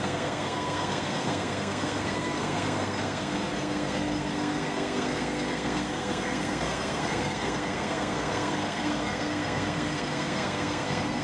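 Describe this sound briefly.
Rice-husk-fired steam boiler plant running: a loud, steady machine drone with several steady hum tones on top.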